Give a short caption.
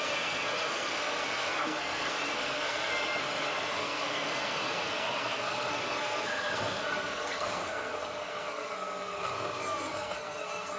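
Bus running along the O-Bahn concrete guided busway, heard from on board.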